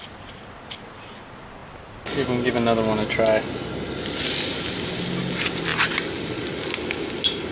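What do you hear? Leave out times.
Scattered rustles and clicks of a breading bag and bowl as fish pieces are coated.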